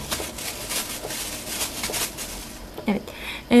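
Rustling and light irregular clicks as a small plastic bag of sugar-coated dried lemon slices is handled and dried fruit pieces are set on a metal tray; a woman starts speaking near the end.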